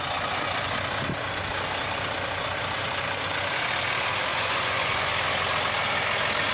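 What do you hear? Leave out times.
A 2006 Freightliner Columbia semi truck's Detroit Diesel 12.7-litre straight-six turbo diesel running steadily at low revs as the truck idles and moves slowly.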